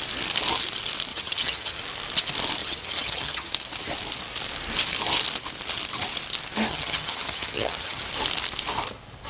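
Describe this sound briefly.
Garden hose jet hissing and spattering on paving stones while a yellow Labrador snaps and laps at the water, with many wet clicks and splashes.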